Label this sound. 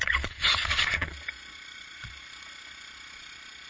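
wind noise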